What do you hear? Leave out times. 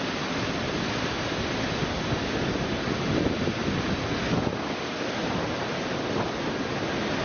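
Steady rushing background noise.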